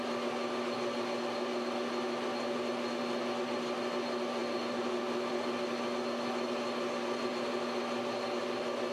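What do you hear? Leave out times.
Metal lathe running steadily while a tool turns a copper rod held in a collet chuck: an even machine hum with several fixed whining tones and no change in speed.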